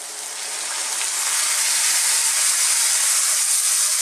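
Pork stock poured into a hot wok, hissing and sizzling as it hits the pan; the hiss grows louder over the first second or two, then holds steady.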